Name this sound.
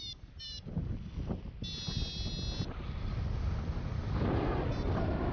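wind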